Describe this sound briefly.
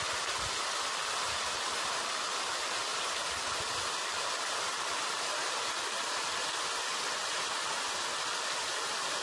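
A steady, unbroken rushing hiss, like running water, with no change in level.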